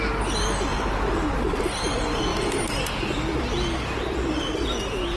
Pitt St, Waterloo NSW, Australia - Crows and pigeons
Crows and pigeons feeding and flocking around the Waterloo Housing Estate, recorded with a Zoom pro mic.
New South Wales, Australia